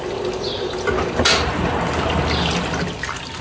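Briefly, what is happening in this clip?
Electrolux Turbo Economia 6 kg (LTD06) top-loading washer filling through its softener inlet.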